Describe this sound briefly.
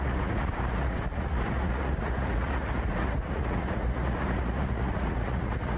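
Steady rush of wind buffeting a motorcycle-mounted camera's microphone at highway speed, with the motorcycle's running and road noise blended underneath.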